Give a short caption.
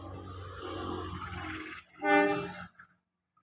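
Diesel-electric locomotive (CC 201 class) running, a low engine rumble under a steady high hiss.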